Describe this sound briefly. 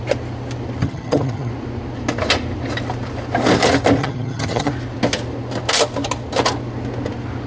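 Plastic food containers and clamshell boxes clicking and clattering in irregular knocks as they are shifted around on refrigerator shelves, over a steady low hum.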